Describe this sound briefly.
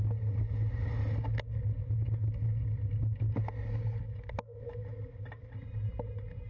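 Bicycle ride heard through a handlebar-mounted GoPro Hero 2: a loud, steady low rumble of road vibration and wind buffeting, with a few sharp knocks from bumps.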